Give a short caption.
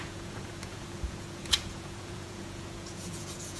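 Felt-tip marker faintly rubbing on paper as a drawing is coloured in, over a low steady hum, with scattered clicks and taps of markers being capped, uncapped and set down on a wooden table.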